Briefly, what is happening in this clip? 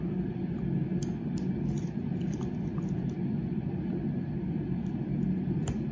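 Hook pick clicking and scraping against the pin tumblers of a large Ace padlock while tension is held on the core. The clicks are small and scattered.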